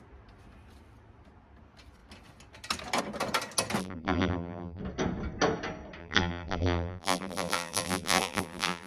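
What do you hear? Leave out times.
Metal hand tools clinking and rattling: sockets and wrenches being picked from a plastic case and handled over the engine bay.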